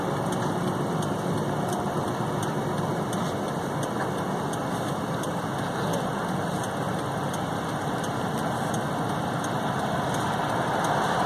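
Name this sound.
car engine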